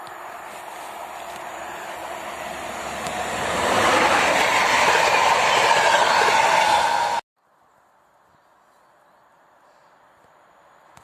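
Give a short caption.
Passenger train passing at speed close by: the rushing rumble of the coaches grows louder, peaks.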